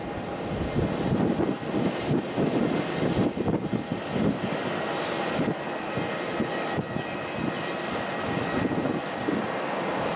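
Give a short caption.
The twin GEnx-1B turbofan engines of a Boeing 787-8 jet airliner on approach and landing: a steady jet engine rush with a high, even whine over it.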